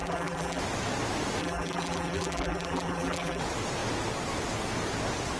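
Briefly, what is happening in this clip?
Steady, loud rush of the huge volume of water pouring over Niagara Falls, an even wash of noise with no breaks.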